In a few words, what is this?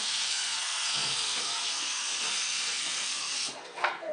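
toy car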